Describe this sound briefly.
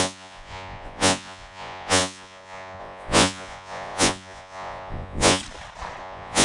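Semi-automatic rifle fire.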